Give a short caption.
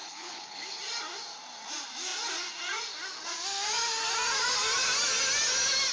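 Several radio-controlled off-road cars racing around a dirt track, their motors revving up and down over one another without a break.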